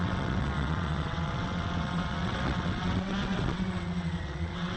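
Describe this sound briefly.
Walkera QR X350 quadcopter's brushless motors and propellers buzzing in flight, heard close up from the camera mounted on the quad.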